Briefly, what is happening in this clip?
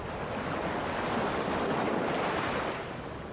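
Ocean surf.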